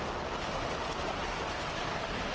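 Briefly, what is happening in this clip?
Model subway train running on metal model-railway track, heard close from a camera riding on the train: a steady rolling rumble of wheels on rail with a motor whir that drifts slightly up and down in pitch.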